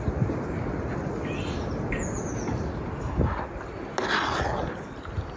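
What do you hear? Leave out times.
A metal spoon scrapes creamy chicken and mushrooms out of a frying pan onto a ceramic plate.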